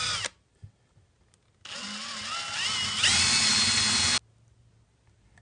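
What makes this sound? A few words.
power drill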